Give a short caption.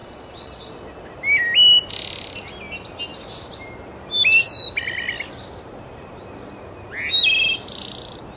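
Songbirds singing in woodland.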